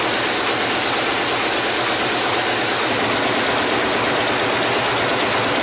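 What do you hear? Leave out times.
Power loom running steadily as it weaves wool tartan cloth, a continuous, even mechanical noise.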